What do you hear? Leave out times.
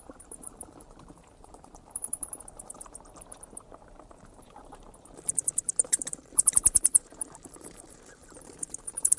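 A roosting colony of flying foxes (fruit bats) chattering and squeaking.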